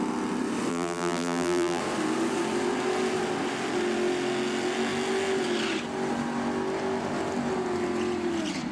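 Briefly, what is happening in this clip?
Two drag-racing cars held at steady revs on the starting line.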